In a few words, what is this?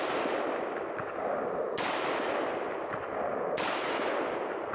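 rifle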